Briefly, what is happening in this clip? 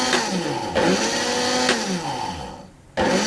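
Electric mixer-grinder's small dry jar grinding a batch of whole spices (cumin, coriander seed, black pepper, cardamom, cinnamon) into powder.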